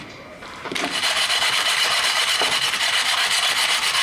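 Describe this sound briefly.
Fried churros tossed in cinnamon sugar in a metal pan.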